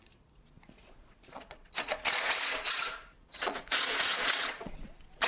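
Hand tools working the bolts of a motorcycle's top triple clamp: two loud stretches of rapid ratchet clicking, each about a second long, in the middle, with metal clinks around them and a sharp knock near the end.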